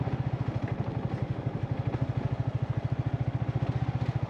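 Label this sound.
motorcycle engine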